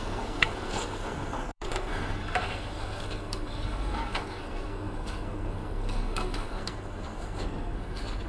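Hot oil sizzling steadily as raw banana chips fry, with scattered light clicks and scrapes of a wire-mesh skimmer and ladle against the metal frying pan as a batch is lifted out to drain.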